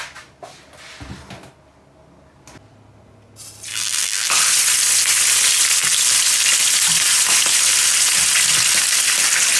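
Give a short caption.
Whole horse mackerel frying in hot vegetable oil in a frying pan.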